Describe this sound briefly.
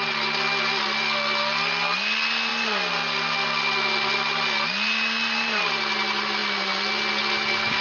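Corded random orbital sander running steadily on a redgum and epoxy resin table top, doing the final sand with 180-grit paper. Its hum shifts in pitch briefly a few times as the load changes.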